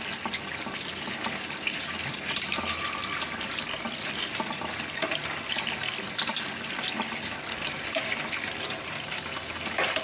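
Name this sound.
running water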